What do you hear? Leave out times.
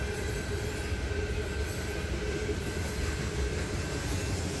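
Loaded tank cars of a BNSF ethanol freight train rolling past at speed: steady rumble, irregular clicks from the wheels over the crossing, and a held wheel squeal.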